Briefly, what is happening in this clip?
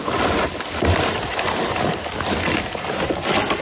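Walk-behind broadcast spreader pushed over mown grass, its wheels and spinner mechanism rattling and clicking.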